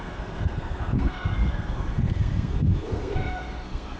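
Irregular low thumps of footsteps and handling while walking, with two short, faint, high-pitched calls in the background, one about a second in and one near the end.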